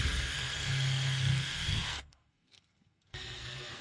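Power drill driving screws into wood in two bursts of about two seconds each, with a steady motor whine.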